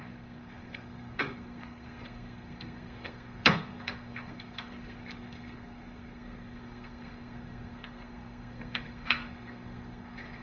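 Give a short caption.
Scattered light clicks and taps of a circuit board being handled as an expansion card's connectors are pressed down onto the main board's pin headers, over a steady low hum.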